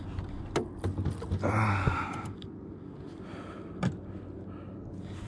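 Handling noise as a freshly caught bass and its lure are held in a boat: a few sharp clicks and a short rustling burst about two seconds in.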